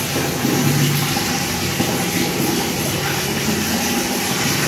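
Water running steadily from a tap in a small tiled bathroom.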